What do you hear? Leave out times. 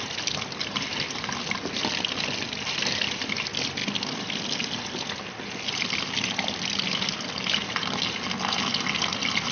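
Water from a handheld shower sprayer rinsing shampoo out of hair over a salon shampoo basin: a steady hiss of spray and splashing. It comes on suddenly.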